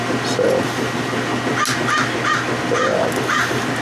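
A sharp click about one and a half seconds in, then a bird calling: about five short, evenly spaced calls.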